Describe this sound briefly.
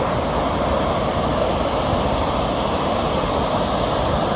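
Ocean surf: small waves breaking and washing up onto a sandy beach, a continuous rushing wash of water with a low rumble beneath.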